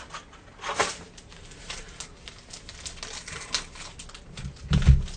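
Foil-wrapped trading card packs crinkling as they are handled and shuffled in the hands, with a few soft low bumps near the end.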